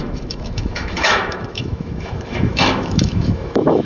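A few rustling swishes, then a cluster of sharp clicks and knocks near the end as a hand works a car's door handle.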